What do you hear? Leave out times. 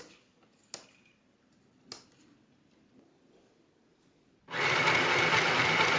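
Easymaxx compact sewing machine running steadily as it stitches through t-shirt fabric, after a few soft clicks of handling.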